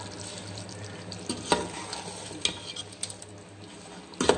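A steel ladle stirring a curry of meat and potatoes in an aluminium pot, with a few sharp clinks of metal on metal and a louder knock against the pot near the end, over a steady low hum.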